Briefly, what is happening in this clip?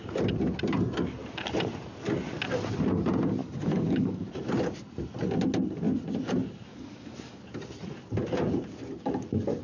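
Handling noise on a van's wood-grain door panel: scrapes, clicks and knocks scattered throughout.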